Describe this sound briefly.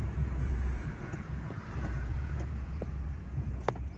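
Inside a moving car: a steady low rumble of engine and road noise, with a few faint clicks.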